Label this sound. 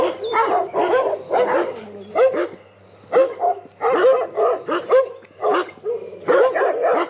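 dog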